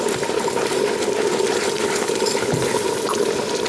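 A pot of harira soup bubbling steadily on the stove, with a few faint light clicks.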